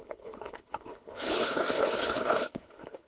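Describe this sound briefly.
A person eating saucy black bean noodles.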